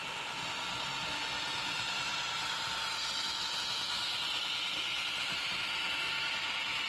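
H0-scale model train with a model of a red CFL G1206 diesel locomotive running on the track: a steady mechanical whirr and rolling rail noise with a light hiss, getting louder about two and a half seconds in.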